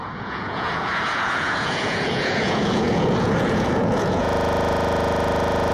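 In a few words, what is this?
jet engine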